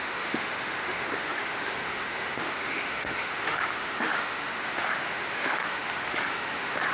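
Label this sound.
footsteps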